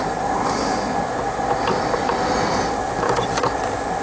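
Scattered light clicks and taps of multimeter probe tips touching the components and circuit board of a transistor radio, about half a dozen over a few seconds. Behind them is a faint steady hum.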